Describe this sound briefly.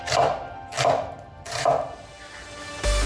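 A chef's knife slicing red onion on a wooden cutting board.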